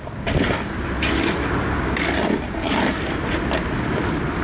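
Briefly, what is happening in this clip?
Irregular scrapes and knocks of tools and stone on a hard surface during kerbstone laying, over a low rumble of wind on the microphone.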